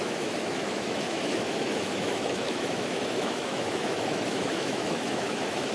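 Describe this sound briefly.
Fast, shallow river rushing over rocks in rapids, a steady even wash of water.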